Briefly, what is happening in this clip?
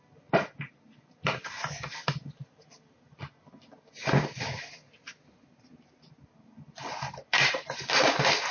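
Trading-card packs and cards being handled: sparse clicks and taps.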